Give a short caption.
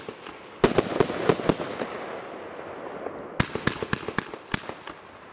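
TB408 Revolution 150-shot firework battery (cake) firing shot after shot in dense, rapid runs of launches and bursts.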